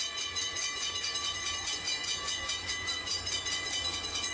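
Railroad grade-crossing bell ringing in rapid, even strikes, about four or five a second, warning of an approaching train, over a low steady hum.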